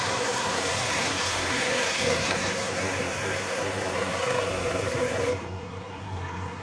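Makor CST 6 brush sanding machine running, a steady mechanical noise with a constant whine over a low hum. About five and a half seconds in it gets quieter and duller, and the whine drops out.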